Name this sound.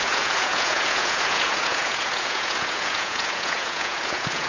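applause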